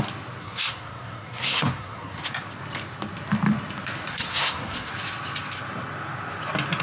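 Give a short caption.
Hard plastic battery packs and a tool-battery charger being handled and set down into a foam holder on a board: irregular clicks and knocks, with rubbing and scraping between them.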